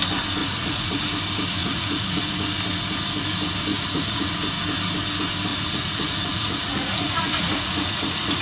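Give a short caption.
Egg-and-breadcrumb-coated potato kababs shallow-frying in hot oil in a pan: a steady sizzle.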